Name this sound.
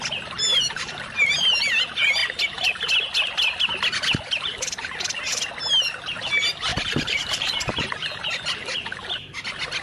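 bulbul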